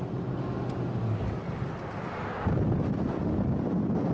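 Car engine humming steadily in a fast-moving car. About two and a half seconds in, loud wind rushing over the microphone takes over.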